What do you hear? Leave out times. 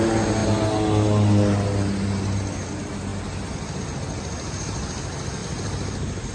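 Aircraft engine passing.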